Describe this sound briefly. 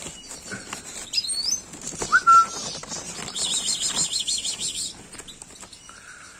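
European goldfinches calling in an aviary: a curling chirp, a short loud whistled note.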